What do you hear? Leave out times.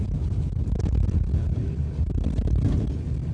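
Mercedes-Benz O530 Citaro city bus heard from inside while driving: a continuous low rumble of engine and road.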